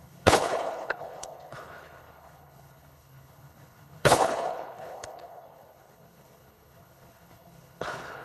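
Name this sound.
pistol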